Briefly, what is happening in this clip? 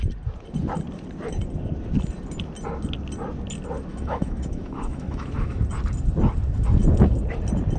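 Golden retriever breathing hard and on the move, heard close from a camera strapped to its back, with irregular thuds and knocks from its paws and the harness mount.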